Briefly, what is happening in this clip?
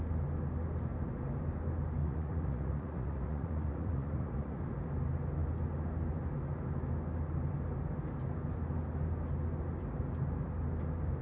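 Cabin noise inside an Airbus A321 airliner in flight: a steady low drone of jet engines and rushing air, with a few low hum tones under it and no change throughout.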